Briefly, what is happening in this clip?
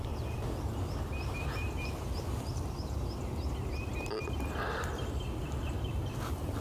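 Outdoor ambience of small birds chirping, including a quick run of about eight high notes, over a steady low rumble.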